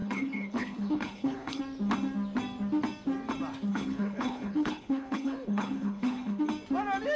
Yusef Ugutu plays the netiti at Kisumu Airport. Kenya, Kisumu, netiti, Ugutu, Siaya, Africa, Kenya
Kisumu, Kenya